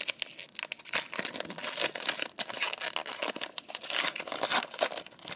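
Foil wrapper of a Pokémon TCG Hidden Fates booster pack crinkling and tearing as it is handled and opened, a dense run of sharp crackles.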